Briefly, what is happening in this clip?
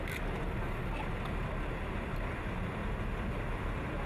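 Steady low rumble of a motor vehicle.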